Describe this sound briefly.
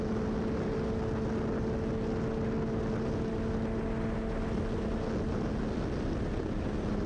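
Suzuki Hayabusa's inline-four engine running at a steady pitch while cruising, with wind rushing over the microphone.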